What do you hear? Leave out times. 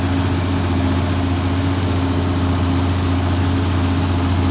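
Big diesel tractor engines pulling ploughs under load.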